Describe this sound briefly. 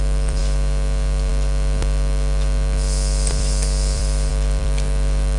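Steady electrical mains hum with its stack of overtones, constant and unchanging, picked up by the recording chain between spoken passages.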